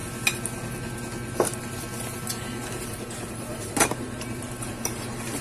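A handful of sharp clinks of tableware, spoons and plates knocked during a meal, the loudest a little past the middle, over a steady low hum.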